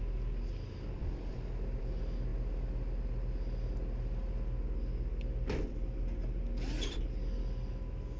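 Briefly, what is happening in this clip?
Central air conditioner's outdoor condensing unit running, its compressor and condenser fan making a steady low hum, the system cooling normally. A cordless drill/driver briefly drives panel screws a few times.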